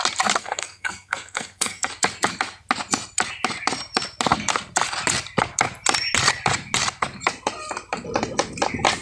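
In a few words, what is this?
egg beating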